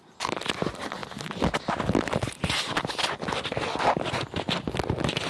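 Loud, dense crackling and scraping right at a phone's microphone, starting suddenly under half a second in and continuing irregularly: handling noise as the phone is moved about.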